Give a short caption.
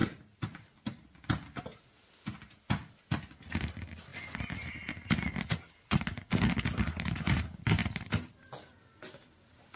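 A wooden pestle pounding dry white lumps in an aluminium pot.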